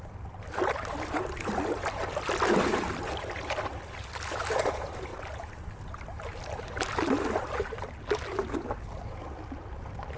Berville-sur-Mer, France - Seine river
Sound of the waves in front of the Seine river, during the high tide.